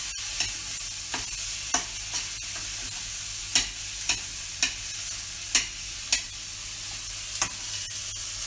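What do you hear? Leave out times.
Mixed vegetables sautéing in olive oil in a stainless-steel pan: a steady sizzle, with irregular clinks and scrapes as the stirring utensil strikes the pan.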